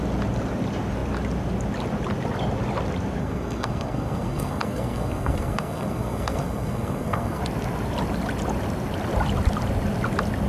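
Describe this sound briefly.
Distant engine of construction machinery on the river, a steady low drone, with scattered short sharp clicks and knocks.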